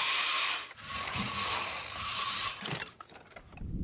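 Venetian blind being drawn up: the slats rustle and hiss while the cord mechanism ratchets, with a few sharp clicks about three seconds in. A low rumble builds near the end.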